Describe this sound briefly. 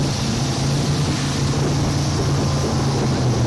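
Ford pickup truck's engine running loud at high revs at a truck pull, under load on the weight sled.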